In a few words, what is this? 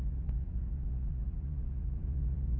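subwoofer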